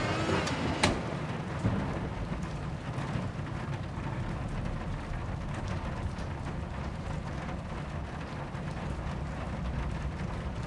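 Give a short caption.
Steady rain through a thunderstorm: a low rumble starts.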